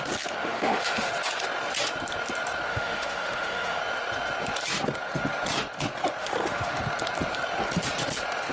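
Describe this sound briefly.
Aluminium foil tape being pulled off the roll, torn and crinkled and pressed down by hand: an irregular scatter of crackles, rips and taps over a steady background hum.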